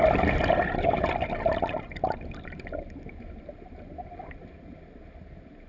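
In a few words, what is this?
underwater water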